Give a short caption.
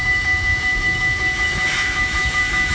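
Train running at a station platform: a low rumble under a steady high whine of several held tones that stay at one pitch.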